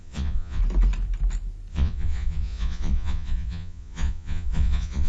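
Typing on a computer keyboard: a quick, irregular run of key clicks as a file name is typed.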